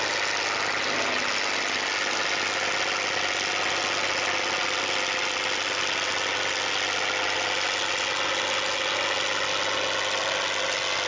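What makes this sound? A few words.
tractor engine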